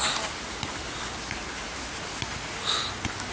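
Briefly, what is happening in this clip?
Football being struck in short passes on artificial turf.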